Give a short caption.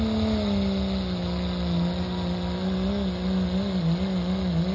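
Turbocharged diesel pickup engines at full throttle pulling a sled, two runs one after the other.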